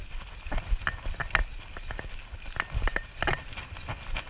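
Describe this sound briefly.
Bicycle rolling along a dirt path: a steady low rumble of the tyres on the ground.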